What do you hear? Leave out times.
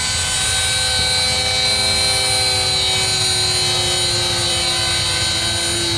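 Matrix 250R electric flybarless RC helicopter flying and hovering.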